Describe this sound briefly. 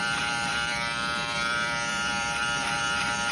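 Electric hair clipper fitted with a plastic guide comb, running with a steady buzz as it cuts short hair on the back and side of a man's head.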